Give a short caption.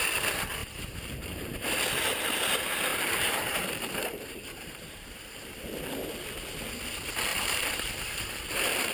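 Wind rushing over a pole-mounted action camera's microphone during a descent on a snowboard, mixed with the hiss and scrape of the board sliding over snow.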